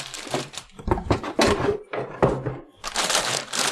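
Cardboard box and packaging being handled during an unboxing: irregular crinkling and crackling with a few sharp knocks, turning into denser crinkling near the end.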